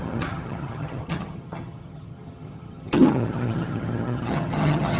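A few light clicks and knocks, the sharpest about three seconds in, over a steady low hum.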